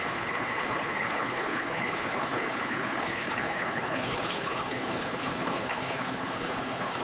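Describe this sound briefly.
Excavator-driven H-beam hydraulic pile extractor running steadily.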